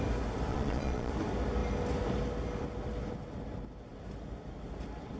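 New England Central diesel locomotives passing close by, engines running with a low rumble that fades from about three seconds in as they go by.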